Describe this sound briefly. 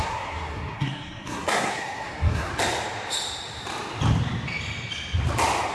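Squash ball being struck by rackets and hitting the court walls during a rally.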